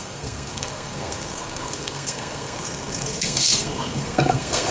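Dry, papery vegetable skin crackling as it is peeled off by hand: a few short, sharp crackles, the loudest about three and a half seconds in.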